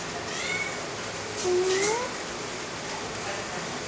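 Domestic cat meowing: a faint short call near the start, then a clearer meow about halfway through that rises in pitch.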